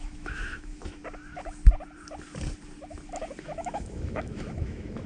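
Guinea pigs making many short, soft squeaks as they move about close to the microphone, with a single knock about one and a half seconds in.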